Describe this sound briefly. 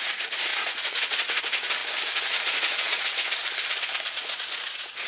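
Bag of bulgogi-flavoured dry ramen-noodle snack worked by hand: the broken dry noodles and the plastic wrapper crackle and crinkle densely and without pause.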